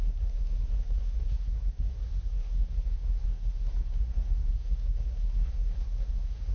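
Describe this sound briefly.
Low, steady rumble of wind buffeting an exposed microphone, its loudness flickering irregularly.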